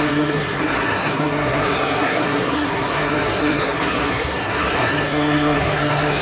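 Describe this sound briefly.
Philips SmartPro Active robot vacuum cleaner running, a steady whirring hum from its suction fan and brush motors as it moves and its side brushes sweep the tile floor.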